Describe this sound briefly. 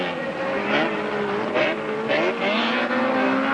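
Several small autocross race cars running together, their engines revving up and down so that the notes rise, fall and cross one another.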